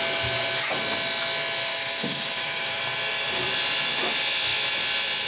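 Steady hiss of steam from a standing narrow-gauge steam locomotive, with several steady tones running through it and one sharp click about a second in. The sound fades out near the end.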